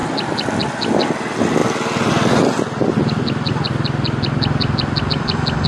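A rapid, regular high chirping, about four to five a second, which stops for a few seconds and then resumes. Under it is the noise of a passing vehicle, swelling about two and a half seconds in, and a steady low engine hum.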